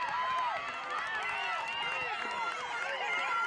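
Crowd of spectators shouting and cheering runners on, many voices overlapping at once.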